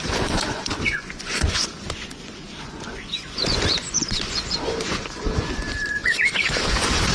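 Rustling through undergrowth with a few sharp snaps and clicks, while small birds chirp and sing; one bird holds a steady whistled note for about a second near the end.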